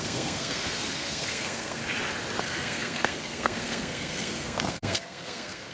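Skis scraping across hard-packed snow through slalom turns, a steady hiss that swells with each turn, with a few light clicks in the middle. The sound cuts off abruptly near the end.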